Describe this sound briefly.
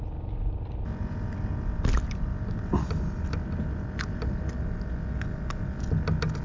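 Scattered sharp clicks and knocks of fishing gear being handled aboard a kayak, over a steady low rumble with a faint hum.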